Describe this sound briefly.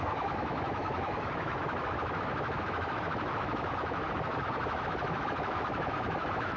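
Bank of metal horn loudspeakers from a competition sound system blasting a harsh, distorted siren-like tone at full volume.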